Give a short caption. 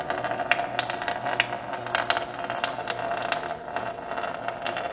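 Old engine coolant draining in a thin stream from the radiator drain plug into a plastic drain bucket: a steady splashing with many small crackling drips.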